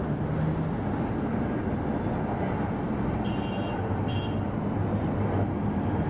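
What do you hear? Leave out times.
Boeing 747 freighter's four jet engines on low landing approach, passing overhead as loud, steady jet noise.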